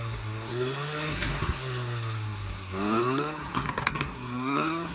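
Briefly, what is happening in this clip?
2016 MINI John Cooper Works exhaust, its 2.0-litre turbocharged four-cylinder revved repeatedly while standing still.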